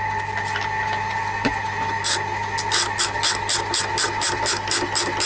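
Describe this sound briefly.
A tap wrench being worked back and forth as a tap cuts threads into a cast iron flywheel.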